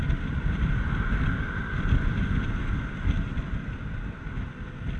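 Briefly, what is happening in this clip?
Vespa GTS Super Sport 125's single-cylinder four-stroke engine running on the road, with wind rushing over the microphone.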